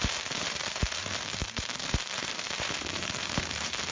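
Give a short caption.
Firecrackers going off on the ground in a steady crackle of rapid pops, with many louder single bangs throughout.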